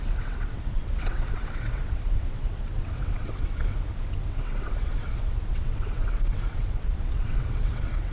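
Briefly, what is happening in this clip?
Canoe being paddled: paddle strokes in the water and water lapping at the hull.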